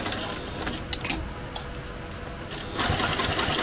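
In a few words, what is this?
sewing machine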